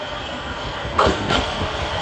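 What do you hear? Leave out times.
Kishu Railway KR301, a single-car diesel railcar, running in past the platform, its wheels knocking over rail joints as the running noise grows louder.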